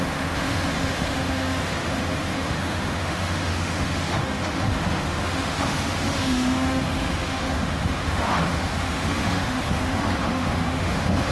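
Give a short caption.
Volvo EC350 crawler excavator's diesel engine running steadily as it digs and swings, with a few sharp knocks from the digging.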